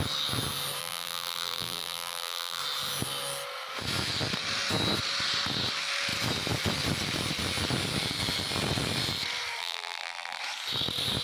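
Electric angle grinder with an abrasive disc grinding the steel blade of old tin snips clamped in a vise: a steady motor whine over the gritty rasp of the disc on metal. The grinding grows heavier in the middle and eases briefly about nine seconds in before going on.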